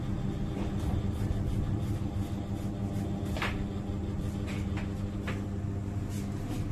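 Steady low hum, with a few faint clicks and scrapes from a straight razor and comb working through short hair.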